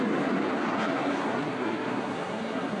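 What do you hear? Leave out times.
Jet engine roar of a twin-engine airliner on landing approach, low over the runway and moving away, fading steadily.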